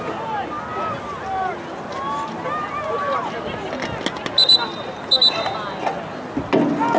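Distant voices of players and onlookers across an open football field, with two short blasts of a referee's whistle about four and a half seconds in. Near the end a closer voice calls out over a few sharp knocks.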